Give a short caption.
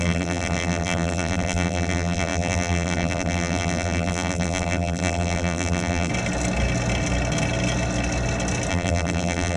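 Pond water pump running with a steady hum of constant pitch, heard underwater.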